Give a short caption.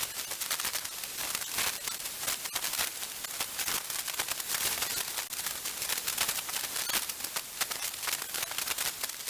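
Hurricane wind and rain on an outdoor camera's microphone, heard as a dense, steady crackling hiss.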